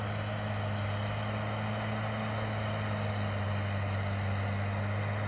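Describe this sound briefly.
Big six-cylinder diesel tractor engines of a Zetor 12145 and a John Deere 7800 running steadily under load while pulling tillage and seeding implements through heavy soil.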